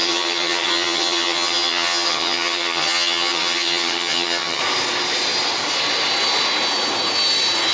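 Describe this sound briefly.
Boeing 747's four turbofan engines at taxi power as the jet rolls past close by. A loud, steady jet rush is topped by a high-pitched whine that drifts slightly in pitch.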